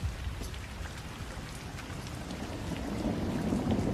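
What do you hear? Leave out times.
Rain falling.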